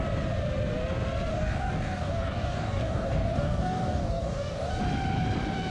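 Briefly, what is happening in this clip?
FPV quadcopter's motors and propellers whining, the pitch wavering up and down with throttle, heard from the drone's onboard camera.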